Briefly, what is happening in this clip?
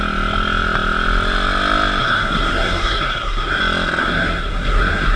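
160 cc single-cylinder four-stroke pit bike engine running hard as it is ridden through mud, its pitch rising and falling with the throttle.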